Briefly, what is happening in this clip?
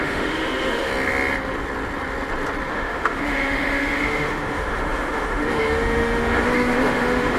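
A Babetta 210 moped's small two-stroke single-cylinder engine running under way on a dirt track.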